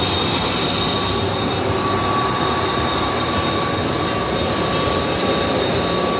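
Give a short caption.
Jet airliner noise on an airport apron: a steady rushing roar with a high, steady turbine whine.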